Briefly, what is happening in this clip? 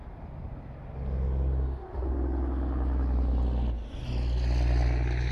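Diesel switching locomotives (EMD GP15-1s, twelve-cylinder 645 engines) running at a distance as a steady low drone.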